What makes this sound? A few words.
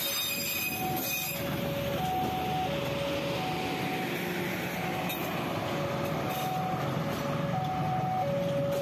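diesel locomotive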